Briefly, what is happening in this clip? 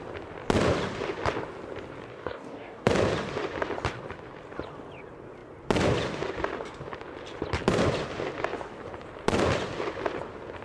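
Argento Orchid consumer firework battery firing its shots in sequence.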